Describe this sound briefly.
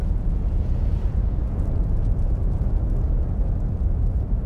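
A loud, steady low rumble with no clear pitch or rhythm.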